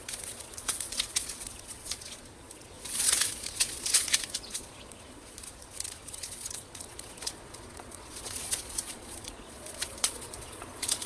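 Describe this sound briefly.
Tall grass and reeds rustling and crackling as someone pushes through and crouches among them.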